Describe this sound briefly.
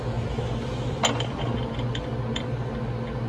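Steady hum of running lab test equipment, with several fixed low tones. A few sharp clicks break in.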